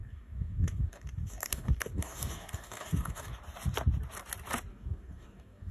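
Clear plastic film on a takeaway meal tray crinkling and crackling as the tray and its cardboard sleeve are handled, for about four seconds from a second in, over low bumps of handling noise.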